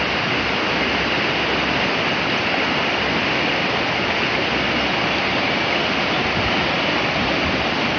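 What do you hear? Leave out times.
Steady rush of a swollen river in flood, its muddy water running over its banks and across the fields.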